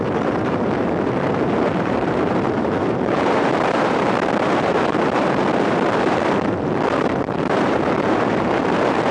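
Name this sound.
wind noise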